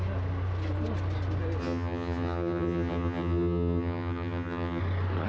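People talking, with one voice drawn out loudly about three and a half seconds in, over a steady low hum.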